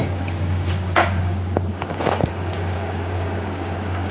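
A few short knocks and clicks of things being handled, spread over the first two and a half seconds, over a steady low hum.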